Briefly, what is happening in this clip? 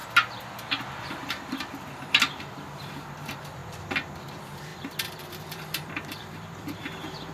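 Light metal clicks and clinks, scattered and irregular, as the small wrench supplied with a Weber kettle grill tightens the flat nuts on the lid handle bolts.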